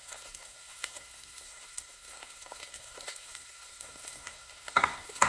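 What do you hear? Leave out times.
Steady sizzle of food frying in nonstick pans, with a silicone spatula scooping and scraping fried rice out of a frying pan.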